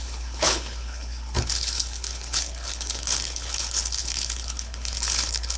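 Plastic card sleeves and top loaders being handled, crinkling and rustling, with a sharp click about half a second in, over a steady low hum.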